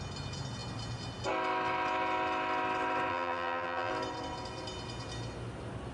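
Diesel freight locomotive's air horn, a GE ET44AH leading, sounding one long steady chord of about three seconds as the train approaches a grade crossing, over the low rumble of the oncoming train.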